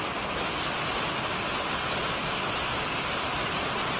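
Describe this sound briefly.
Small woodland waterfall: two cascades of a brook splashing over mossy rocks into a shallow pool, a steady, even rush of falling water.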